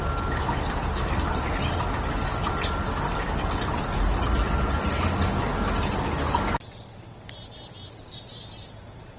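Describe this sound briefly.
Water pouring steadily from a spout.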